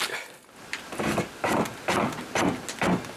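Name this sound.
woodworking tool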